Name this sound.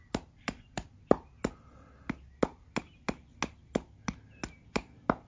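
stone hand axe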